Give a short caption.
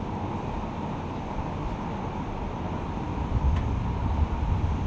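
Steady low rumble and even hiss of a moving vehicle.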